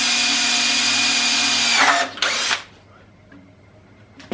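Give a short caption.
Cordless drill boring three pilot holes into the cast iron head of a round-column mill-drill.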